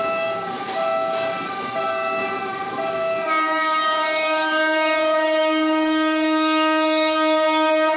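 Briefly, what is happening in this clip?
A Philippine National Railways 203-series commuter train passes close by, its wheels clattering on the track.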